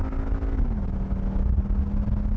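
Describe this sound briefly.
2016 Ford Mustang GT's 5.0 L V8 through an aftermarket cat-back exhaust, heard from inside the cabin, pulling under acceleration with a deep, loud note. Its pitch climbs slowly.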